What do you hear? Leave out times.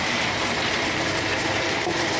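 Steady rain hiss, with two sharp knocks.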